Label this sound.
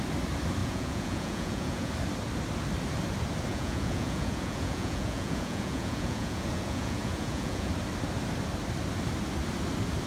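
rushing water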